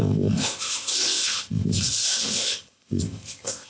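Marker pen writing a word on a white board: a series of faint, short, irregular strokes.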